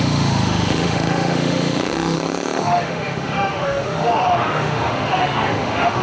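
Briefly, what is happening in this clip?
Speedway motorcycle's single-cylinder engine running and revving.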